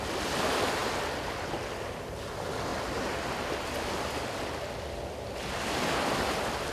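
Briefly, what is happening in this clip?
Sea waves washing in on the shore.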